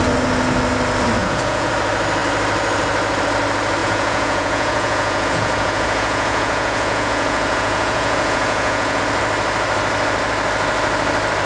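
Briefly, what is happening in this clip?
Heavy engine idling steadily with an even, unbroken running sound.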